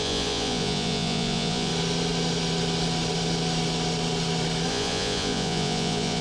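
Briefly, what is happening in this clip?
DeWalt cordless drill running at speed, spinning the e-cigarette's metal tube while a file is held against it to cut it open.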